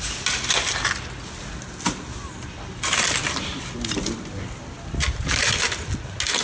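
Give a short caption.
Repeated crunching scrapes in stony, gravelly dirt, a few scattered early on.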